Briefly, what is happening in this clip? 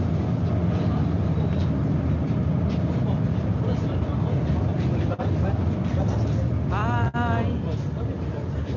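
Steady low rumble of a passenger ferry's engines under way.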